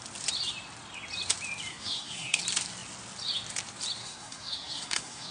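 Dry, gone-to-seed arugula plants rustling and cracking as they are handled and pulled up, with sharp scattered snaps that are the loudest sounds. Short bird chirps repeat throughout in the background.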